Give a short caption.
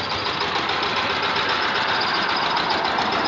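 Passenger train running past, its wheels clattering over the rails.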